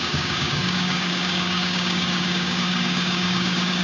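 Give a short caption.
Parkside cordless angle drill running steadily as its 6 mm bit bores through a piece of C16 softwood timber.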